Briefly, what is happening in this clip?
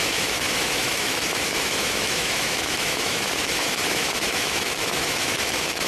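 Steady rain.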